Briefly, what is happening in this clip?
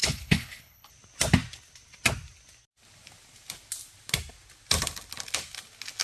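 A machete chopping into wood: a string of sharp, separate strikes.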